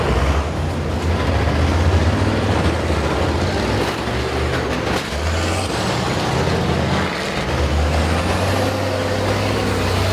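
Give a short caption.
Several old school buses' engines running and revving, the pitch rising and falling as the buses reverse and drive off on the restart of a demolition derby heat.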